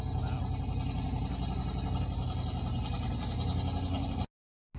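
Car engine idling steadily at close range with a fast, even exhaust pulse; it cuts off suddenly near the end.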